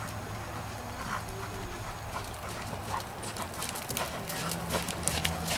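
A horse's hooves beating on arena sand, the sharp hoof clicks growing louder and closer together in the second half as the horse comes close. A steady low hum runs underneath.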